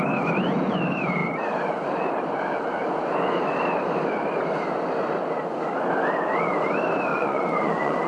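Strong wind blowing over the helmet camera, a steady rushing with a thin whistling tone that wavers up and down in pitch.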